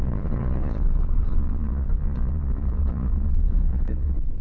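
Car interior noise picked up by a dashcam microphone: a loud, steady low rumble of engine and road noise while driving.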